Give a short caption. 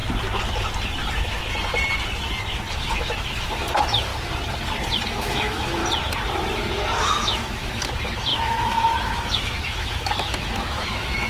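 Chickens clucking, with many short high chirps over a steady low rumble.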